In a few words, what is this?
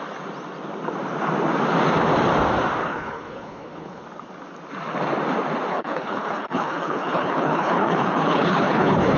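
ocean waves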